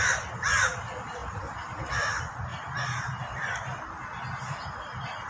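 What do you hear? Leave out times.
Harsh, cawing bird calls.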